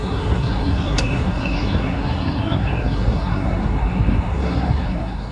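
Birds chirping with many short calls over a steady low outdoor rumble, with one sharp click about half a second in; the sound fades away near the end.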